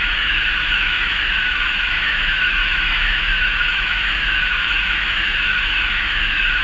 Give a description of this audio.
A second recording of the same happening - here inside a large and empty parking area - with all alarm sirenes sounding - somehow orchestral and magic, soundmap d - social ambiences and topographic field recordings